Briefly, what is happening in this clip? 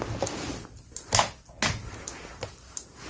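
Irregular sharp clicks and light knocks of hands working on scooter wiring and plastic handlebar parts.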